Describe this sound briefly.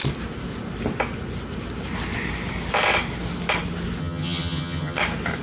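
A cloth rag rubbing over a .22 eight-shot revolver as it is wiped down and turned in the hands.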